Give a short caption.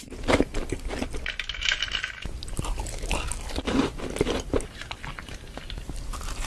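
Close-miked chewing and crunching of a soft chocolate chip cookie filled with chocolate spread, with many short crackly bites and chews.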